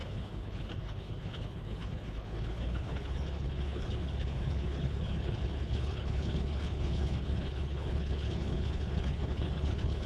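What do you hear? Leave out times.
Rans S-6 light aircraft's engine and propeller running at low power while taxiing, heard from inside the cockpit.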